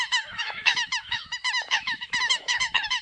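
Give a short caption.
Eurasian coots calling.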